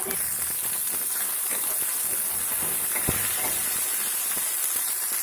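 Sliced onions frying in hot oil in a kadai: a steady sizzle, with a single light knock a little past halfway.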